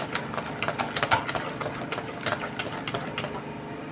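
Wire whisk clicking against a stainless steel bowl while stirring thick, smooth cake batter: a quick, irregular run of light ticks that thins out near the end as the whisk is lifted.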